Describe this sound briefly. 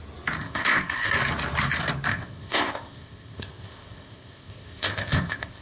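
Rough rock specimens clinking and scraping against one another as they are handled in a box, in scattered short bursts with a quiet stretch between.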